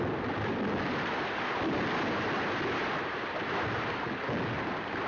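Steady rushing, rumbling noise on an old newsreel soundtrack, with no single blast standing out.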